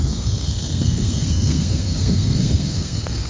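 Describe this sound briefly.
Freight cars of a Norfolk Southern train rolling past.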